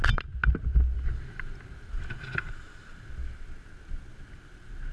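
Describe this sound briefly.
Wind rushing over a helmet-mounted camera during a parachute descent.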